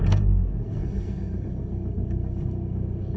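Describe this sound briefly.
Audi A3 2.0 TDI (BKD) four-cylinder turbodiesel started from cold.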